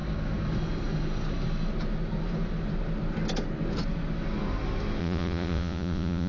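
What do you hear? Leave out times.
Four-cylinder John Deere tractor engine running steadily under load while pulling a cultivator.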